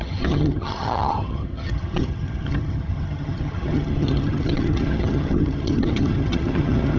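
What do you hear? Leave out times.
Mountain bike rattling and knocking over rough, rocky trail, with a steady wind rumble on the microphone.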